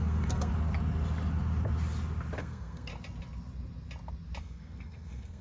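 Steady low rush of a portable gas burner heating a boiling Turkish double teapot, growing quieter about two and a half seconds in. A sharp metallic clink near the start and lighter clicks and taps come from the tea tin and pot as tea leaves are tipped into the top pot.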